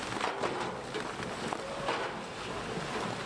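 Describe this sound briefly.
Big stones sliding out of a tipped dump truck bed, clattering and tumbling over a continuous rumble, with many sharp knocks of rock on rock and on steel.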